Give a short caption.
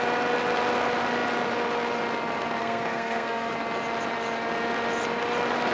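Easystar RC plane's electric motor and pusher propeller running at a steady throttle: an even whine over the rush of air past a microphone mounted under the wing.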